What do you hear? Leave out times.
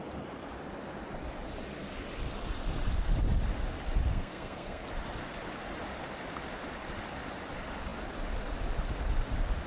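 Steady rush of flowing river water.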